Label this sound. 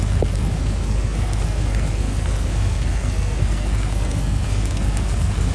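rain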